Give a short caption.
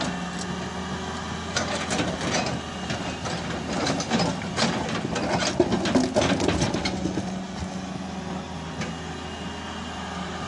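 Hitachi EX200 hydraulic excavator's diesel engine running steadily as the machine digs in broken rock, with sharp knocks and scrapes of stone against the steel bucket.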